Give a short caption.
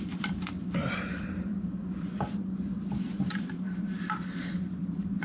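Handling noises from an engine valve cover being turned over and set down on a shop towel: scattered light taps, clicks and rubbing, over a steady low hum.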